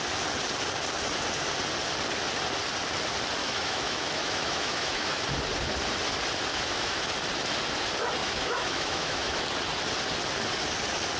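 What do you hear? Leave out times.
Heavy steady rain falling.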